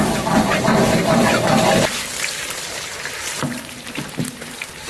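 Battered eggplant pieces sizzling in hot oil in a wok, with a few light clicks of a ladle against the wok. The sizzle is louder for about the first two seconds, then settles lower.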